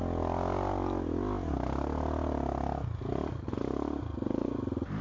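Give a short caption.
Honda XR 250 Tornado's single-cylinder four-stroke engine pulling under load on a rough trail, revs rising and falling with the throttle, with the bike clattering over rocks and ruts.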